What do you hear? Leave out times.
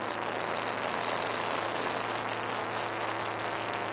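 Motorcycle engine running under steady wind rush over the mount.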